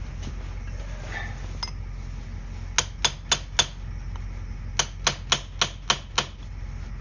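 Hammer tapping a chisel against the steel locking collar of a tractor PTO shaft coupler: sharp metal strikes, about four a second, in two quick runs, four strikes and then six, over a steady low hum.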